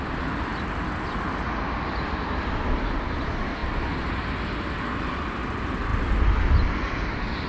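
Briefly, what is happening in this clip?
Airbus A340 jet engines running at taxi power, a steady rushing noise with a faint high whine.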